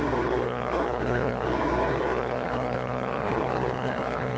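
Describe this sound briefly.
Paramotor engine and propeller droning steadily in flight.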